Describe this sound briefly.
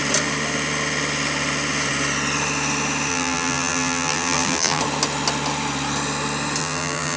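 JCB 3DX backhoe loader's diesel engine running steadily under digging work, with a scattering of sharp metallic knocks from the backhoe arm and bucket as it digs mud.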